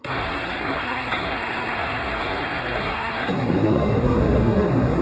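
Project Nursery Dream Weaver sound soother playing its preloaded white noise, a steady, even hiss that sets in after a brief silence. About three and a half seconds in it switches to its ocean-waves sound, a louder, deeper hiss.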